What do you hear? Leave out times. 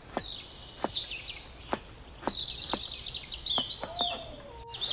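A cleaver chops onions on a wooden cutting board, making single knocks at irregular intervals. Birds chirp on and off in the background.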